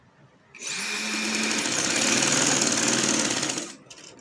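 Yashica sewing machine running at speed, stitching a seam through the layered fabric: it starts about a second in, runs steadily with a fast stitch rhythm for about three seconds, and stops near the end.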